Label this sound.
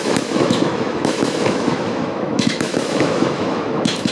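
fireworks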